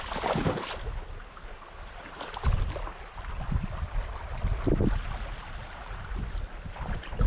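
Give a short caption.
Spring runoff water rushing, an uneven hiss, with irregular low rumbles of wind buffeting the microphone.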